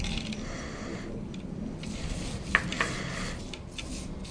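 A hand sprinkling coarse salt over a raw picanha on a wooden cutting board and rubbing it into the meat: a soft, even rubbing with a few light ticks.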